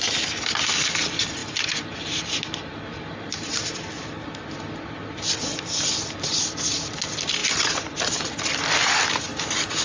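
Tea-dyed paper being folded by hand: rubbing and rustling as the fold is creased and pressed flat, with a few light clicks and a quieter stretch in the middle, then more paper rustling as the folded sheet is handled against the journal pages.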